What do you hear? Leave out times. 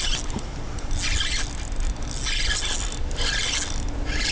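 Spinning reel being cranked to bring in a hooked bass.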